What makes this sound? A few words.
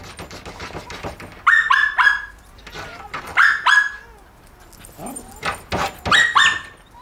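dog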